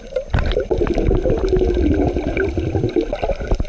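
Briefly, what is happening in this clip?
Muffled underwater sound picked up by a submerged camera: water sloshing and gurgling against the housing in swells, with scattered clicks and crackles.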